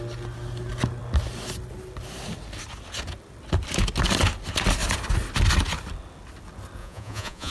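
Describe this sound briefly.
Cardboard and paper packaging of a Mac OS X Snow Leopard retail box being opened by hand: scattered rustling, scraping and tearing.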